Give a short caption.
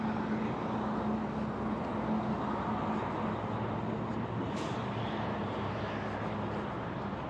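Road traffic close by.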